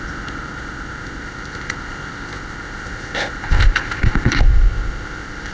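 Water sloshing and splashing as a plastic gold pan is dipped and tilted in a tub of water, washing off the light sand to leave black sand concentrates. A quick run of splashes about three and a half seconds in is the loudest part.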